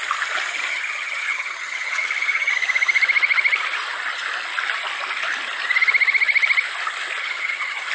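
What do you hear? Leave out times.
Kajika frogs (Japanese stream frogs, Buergeria buergeri) calling over the steady rush of a stream: a few soft whistled notes.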